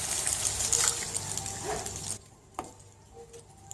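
Hot pan of grated pumpkin in ghee sizzling as milk is poured in. The sizzle dies away about two seconds in as the milk cools the pan, leaving quiet stirring with a wooden spatula and a couple of light taps.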